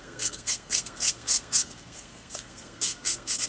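Grey nail file rubbed lightly back and forth over a cured gel nail, a run of short scratchy strokes, buffing down a lump where debris got cured into the gel.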